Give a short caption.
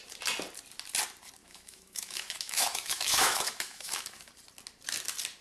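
A foil hockey-card pack (Upper Deck Series 2 hobby pack) being torn open and its wrapper crinkled by hand.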